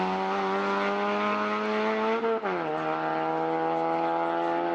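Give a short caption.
Citroën C2 VTS rally car's four-cylinder engine under hard acceleration, its note climbing through each gear and dropping sharply at the upshifts.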